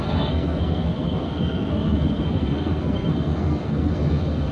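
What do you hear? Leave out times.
Steady engine and road rumble of a moving car, heard from inside the cabin, with a couple of brief hissy swells as traffic passes.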